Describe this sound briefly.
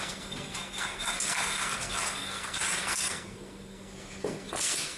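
Two-wheeled self-balancing robot's drive motors and gears whirring and rattling, with clicks and knocks, as it balances and rolls on a tiled floor.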